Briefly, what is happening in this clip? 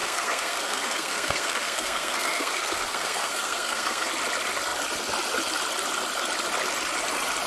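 Shallow rocky creek running and trickling over stones in small cascades, a steady water sound.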